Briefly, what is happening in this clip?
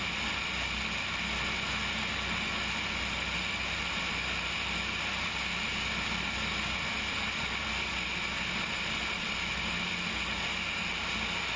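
Cessna 172's piston engine and propeller running steadily in flight, mixed with wind noise, heard from a camera mounted on the wing.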